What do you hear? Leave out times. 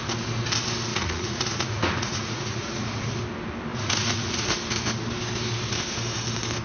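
Welding-shop noise: a steady electrical hum under a hiss that swells and drops off in stretches.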